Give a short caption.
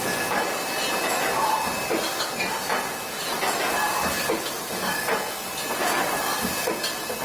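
Wine bottling line running: empty glass bottles clinking and knocking against each other and the rotary rinser's grippers and guides, many irregular clinks, over a steady hiss and a faint machine whine.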